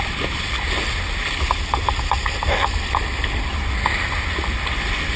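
Kiteboard planing fast over shallow water: a steady rush of spray and water noise over a low rumble, with a flurry of short sharp ticks of splashing droplets about one and a half to two and a half seconds in.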